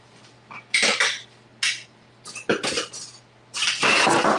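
Kitchen handling noises: a few short clattering and scraping sounds, then a louder, steadier noisy stretch of about a second near the end.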